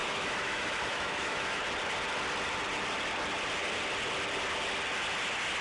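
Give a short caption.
Loud, unbroken hiss-like noise that holds the same level throughout, with a few faint steady tones running under it.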